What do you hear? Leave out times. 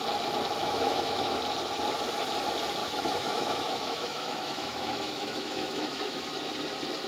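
Homemade used-oil and water drip stove burning without a blower: a steady, rough rushing noise of the flame, with a fine crackle through it.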